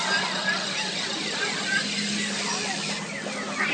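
Steady hiss of water jets spraying at a splash pad, with people's voices and a low steady hum underneath.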